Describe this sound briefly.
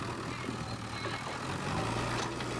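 JCB 3DX backhoe loader's diesel engine working as its front bucket pushes into a pile of big rocks.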